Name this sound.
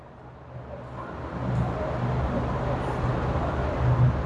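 rumble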